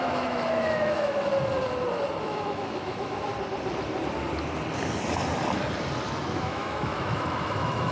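Sur-Ron electric dirt bike's motor whining, falling in pitch over the first two seconds as it slows, then rising again near the end as it speeds up, over a steady hiss of tyres on wet pavement and wind.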